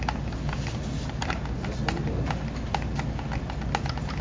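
Irregular light clicks and taps of plastic as a small plastic amplifier case is handled and pulled apart by hand, over a steady low room hum.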